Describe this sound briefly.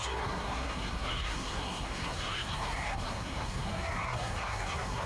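Waterbirds calling: many short calls scattered throughout, over a steady low rumble.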